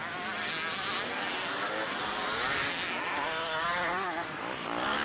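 Several enduro motorcycles' engines revving as they ride the course, overlapping, each one's pitch rising and falling with the throttle.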